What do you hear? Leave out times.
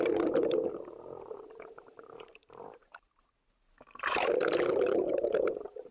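Muffled underwater bubbling and rushing water heard through a submerged camera, with air bubbles rising around swimmers.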